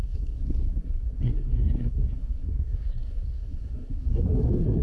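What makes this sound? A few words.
wind noise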